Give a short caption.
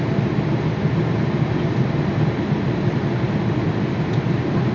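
Steady low rumble of cabin noise inside a Boeing 777-200 airliner on the ground after landing.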